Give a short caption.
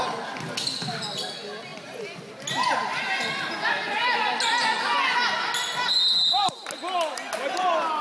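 Sounds of a basketball game in an echoing gym: the ball bouncing on the hardwood, sneakers squeaking, and players and spectators calling out.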